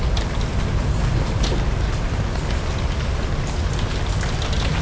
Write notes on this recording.
daybreak around 5 AM on World Listening Day 2014, Roland R-9, electret stereo omnis, out an upstairs window onto back gardens in S London